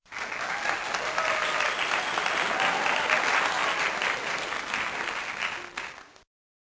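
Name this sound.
applause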